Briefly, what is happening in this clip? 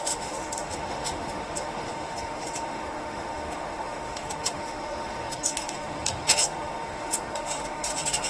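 Scattered small clicks and scrapes of plastic and metal parts handled and pressed together while the diode laser module's housing is reassembled.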